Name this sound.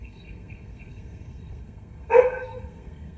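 dog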